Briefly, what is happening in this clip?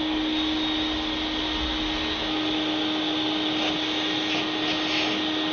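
A vacuum cleaner with a long hose running steadily.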